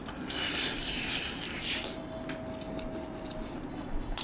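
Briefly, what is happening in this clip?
Close-miked eating.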